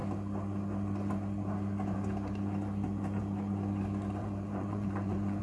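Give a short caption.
Midea front-loading washing machine in its wash cycle: a steady motor hum under the swish and slosh of wet clothes tumbling in the drum.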